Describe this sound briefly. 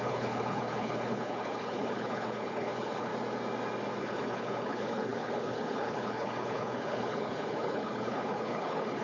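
Diamond DA40 single-engine light aircraft's engine and propeller running steadily in flight, a constant drone heard inside the cockpit.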